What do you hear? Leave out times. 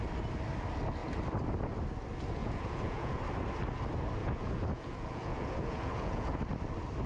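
Wind buffeting the microphone of a camera on a mountain bike's handlebars, riding at about 32 km/h in a pack on a wet road.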